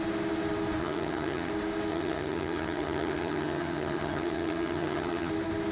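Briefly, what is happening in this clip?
Brushless motors of a 240-size FPV racing quadcopter whining steadily in flight, heard through its onboard camera with rushing air noise.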